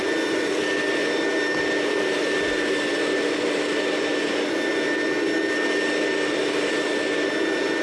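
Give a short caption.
Canister vacuum cleaner running at full speed, a steady hum with a high whine over it, picked up through its hose and floor wand. A few brief knocks come through.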